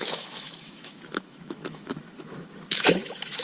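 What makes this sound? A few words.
water splash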